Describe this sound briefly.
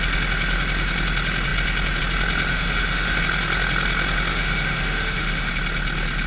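Aircraft piston engine running steadily at low power on the ground, with an even, unchanging pitch.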